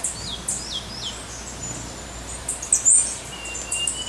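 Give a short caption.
Small forest birds chirping and twittering: many short, very high notes, with a handful of louder chirps spread through and a couple of thin, held whistles lower down.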